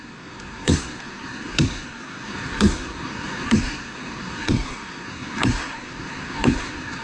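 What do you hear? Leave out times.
Firewood being chopped by hand.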